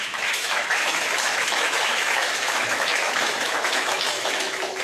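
Audience applauding; it starts suddenly and dies down near the end.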